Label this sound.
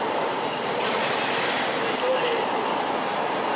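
ambient noise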